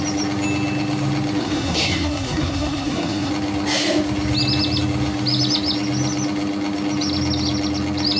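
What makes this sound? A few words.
chick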